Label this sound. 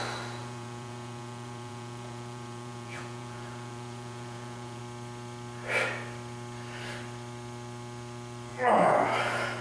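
breathing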